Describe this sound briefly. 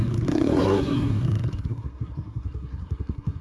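Kawasaki KLX140 four-stroke single-cylinder dirt bike engine idling and being blipped, its revs rising and falling several times, first through an FMF silencer.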